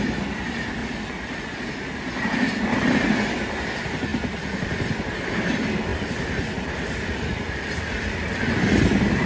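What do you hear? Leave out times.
Rajdhani Express passing at speed.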